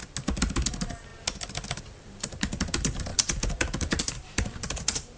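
Typing on a computer keyboard: runs of quick keystrokes with a short pause a little over one and a half seconds in, stopping shortly before the end.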